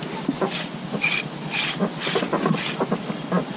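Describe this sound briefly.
Irregular soft clicks and knocks from a spinning rod and reel being worked during a lure retrieve.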